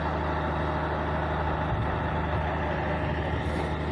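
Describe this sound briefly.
An engine running steadily at idle, a constant low hum that does not change.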